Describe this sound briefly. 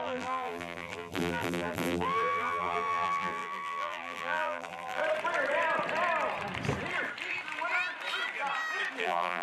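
Excited voices shouting and talking over one another, none of it clear words.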